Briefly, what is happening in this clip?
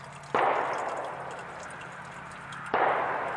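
Clicks and knocks of a plastic oil drain pan and jug being handled.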